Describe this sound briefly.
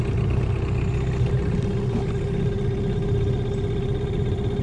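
Boat outboard motor running at low speed, a steady drone.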